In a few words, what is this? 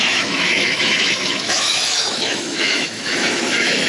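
hose sprayer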